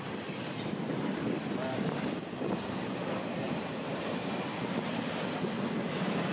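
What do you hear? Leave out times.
Intermodal freight train's double-stack container cars and trailer flatcars rolling past steadily: continuous wheel and rail noise with rattling cars, and intermittent high-pitched squeals.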